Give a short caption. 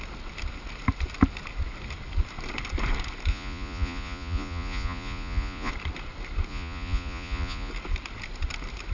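Dog sled running on a packed snow trail behind a team of sled dogs: a steady hiss of the runners over the snow.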